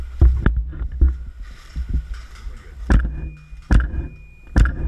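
Airsoft rifle firing single shots, sharp cracks with a low thump under each. There are two quick shots about half a second in, then three more spaced just under a second apart from about three seconds in.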